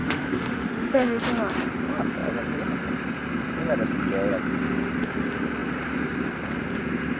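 Steady wind noise on the microphone of a parasailer aloft, with a low steady hum running under it.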